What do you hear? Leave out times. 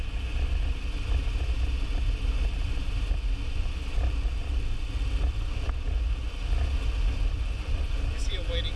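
Cabin sound of an air-cooled VW Beetle's flat-four engine pulling the car along, a steady low rumble.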